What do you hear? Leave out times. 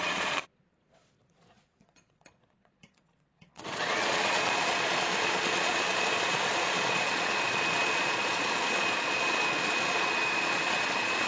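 Electric hand mixer whipping egg whites for Italian meringue, its motor running with a steady high whine.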